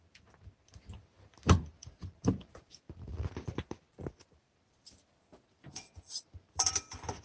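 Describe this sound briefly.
Irregular clicks, knocks and rustles of equipment being handled.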